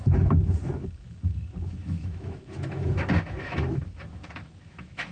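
Glossy magazine paper being handled and folded on a cutting mat: rustling and crinkling as the page is flipped and refolded, with hands pressing and sliding along the fold. Louder in the first second and around three seconds in, fainter later.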